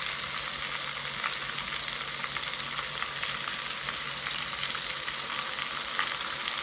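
Flour-coated chicken deep-frying in hot oil in a stainless steel pan: a steady sizzle with many small crackles.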